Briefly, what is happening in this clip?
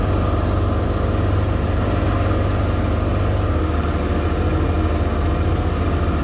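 40 hp outboard motor running steadily at speed, pushing the boat through open water, with the rush of water and wind along the hull.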